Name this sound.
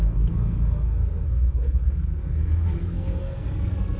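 car warning chime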